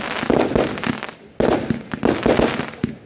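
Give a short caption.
Aerial fireworks display.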